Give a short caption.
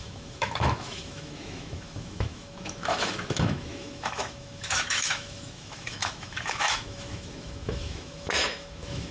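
Metal plumbing tools and copper pipe fittings being handled and set down on a wooden board: a dozen or so separate knocks and clinks.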